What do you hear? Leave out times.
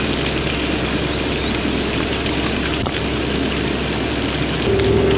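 Soft, steady patter of many small ticks, like rain.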